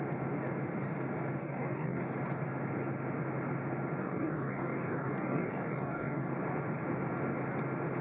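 Steady cabin noise inside a Boeing 777-200 airliner on descent: a constant rush of airflow with a low engine hum, holding level throughout.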